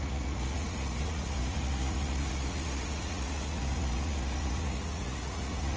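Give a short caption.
Kubota BX-series compact tractor-loader-backhoe's three-cylinder diesel engine running steadily.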